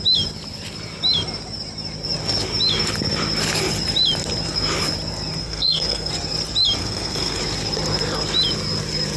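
A bird repeats a short call that hooks downward in pitch, about once a second, over a steady high-pitched insect drone. Leaves and twigs rustle as the branches are handled.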